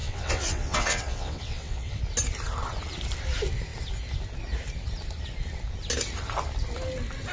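Steel plate and spoon clinking against a metal kadai as fried fish pieces are tipped into simmering curry: several separate sharp clinks, the loudest about a second in.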